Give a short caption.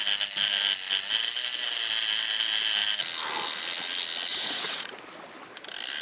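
Conventional shark reel screaming, its clicker ratcheting rapidly as a shark runs off with the bait and strips line from the spool.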